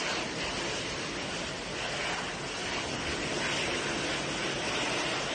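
Steady loud rushing of a heavy downpour and wind, mixed with the running jet engines of a taxiing airliner.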